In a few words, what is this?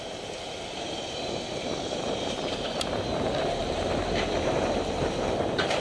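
truck engine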